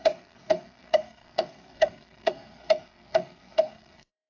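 Steady clock-like ticking, a little over two ticks a second, that stops about four seconds in.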